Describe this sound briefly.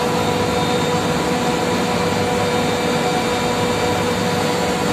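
Air-cooled chiller running: a steady rush of fan air and machine hum, with several steady whining tones over it.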